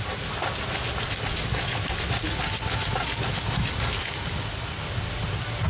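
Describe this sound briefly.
A small screwdriver clicking and tapping on the screws and plastic back frame of a Sony Ericsson WT19i phone, with a run of fine irregular ticks as a screw is turned.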